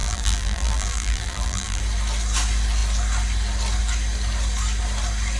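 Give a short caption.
Spoon stirring jelly powder into hot water in a steel pot: liquid swishing, with a couple of faint light clinks, over a steady low hum.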